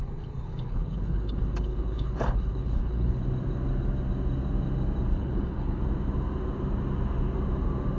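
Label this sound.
car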